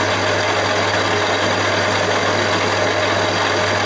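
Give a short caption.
Milling machine running steadily with a small end mill in the spindle over an aluminium cylinder block: a constant hum with a whine of steady tones.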